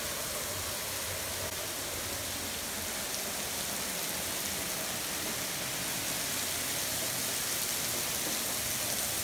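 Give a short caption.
Steinsdalsfossen, a 50 m waterfall, heard from the path behind its falling curtain.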